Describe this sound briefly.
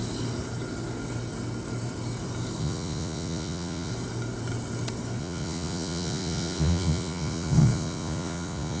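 Poached chicken roulades browning in hot oil in a frying pan, giving a faint, steady sizzle, with a steady low hum underneath.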